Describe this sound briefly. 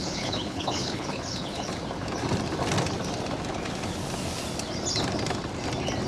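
Many small birds chirping and calling in a garden over a steady background hum.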